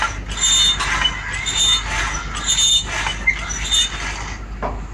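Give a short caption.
Pedal-powered hacksaw machine cutting a metal bar held in a vise.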